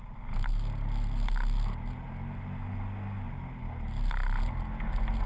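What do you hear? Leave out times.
Polaris RZR side-by-side engine running on a fast downhill run, with repeated knocks and rattles from the rough track.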